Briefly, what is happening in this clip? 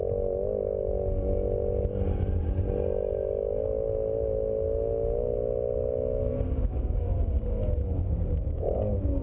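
Ford Shelby GT350's 5.2-litre flat-plane-crank V8 under hard acceleration, heard from inside the cabin.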